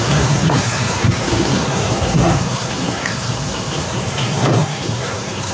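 Puri deep-frying in hot oil in a kadai: steady sizzling and bubbling, with a few light clicks of a steel slotted spoon against the pan as it presses the puri.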